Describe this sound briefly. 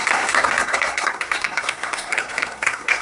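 A small group of people applauding, with individual hand claps clearly separate from one another.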